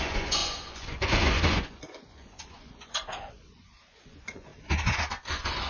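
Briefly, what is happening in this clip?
DEWALT hand jab saw cutting through a drywall ceiling in rasping back-and-forth strokes.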